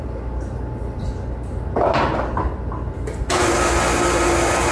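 Electric tilt-head stand mixer switched on about three and a half seconds in, its motor running at a steady speed with an even whir and hum as it beats a farmer's-cheese batter. A short rattle comes a little earlier, about two seconds in.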